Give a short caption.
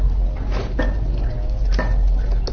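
Hand-cranked areca nut peeler cracking and stripping areca nut husks: a steady run of irregular sharp clicks and cracks as the nuts are ground through the mechanism.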